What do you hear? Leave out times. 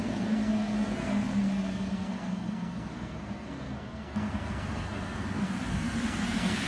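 Supercar engines, among them a Lamborghini Aventador's V12, as the cars drive slowly past, revs rising and falling.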